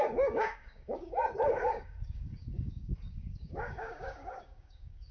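Dog barking in quick, high, yelping barks, in three bursts, with a low rumble underneath.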